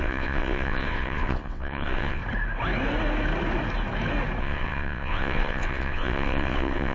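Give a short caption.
Brushless electric RC monster trucks driving, their motor whine rising and falling in pitch with the throttle over a steady rush of noise.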